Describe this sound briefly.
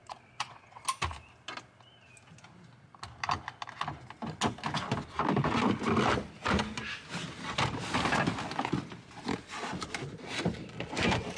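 Clicks, knocks and plastic rustling as wiring connectors are plugged in behind a truck's dash and a plastic dash trim bezel is handled into place.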